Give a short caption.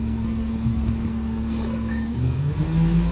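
McNeilus rear-loader garbage truck's engine idling.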